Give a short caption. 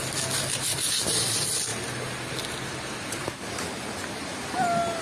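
A small knife cutting through raw onion.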